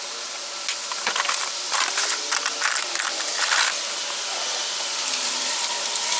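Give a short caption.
A wooden sand-casting flask being handled.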